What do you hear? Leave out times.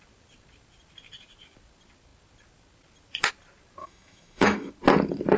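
Handling knocks on a cutting mat as tweezers and an 18650 battery pack are moved about.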